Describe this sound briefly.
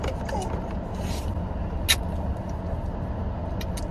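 Steady low hum of a stationary car's cabin with a few faint short clicks over it.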